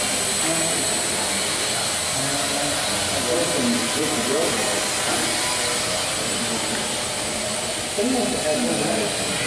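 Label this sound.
quadcopter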